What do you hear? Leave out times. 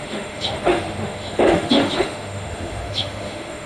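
Outdoor ambience of scattered short bird chirps over a steady high insect buzz and a faint, steady low hum.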